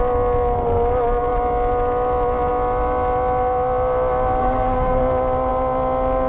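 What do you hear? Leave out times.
Sport motorcycle engines running at high, steady revs on the move, their pitch creeping up slightly, with wind rushing over the microphone.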